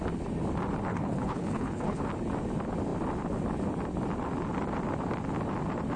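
Wind buffeting the microphone held out of a moving passenger train, over the noise of the train running along the track.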